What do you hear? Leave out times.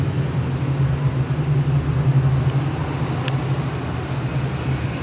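A steady low hum of a running motor.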